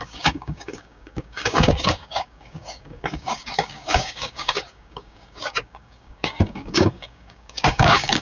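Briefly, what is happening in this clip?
Paper and card being handled and pulled apart.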